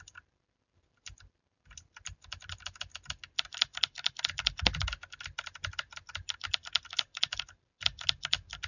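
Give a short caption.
Redragon mechanical keyboard being typed on. A few separate keystrokes come first.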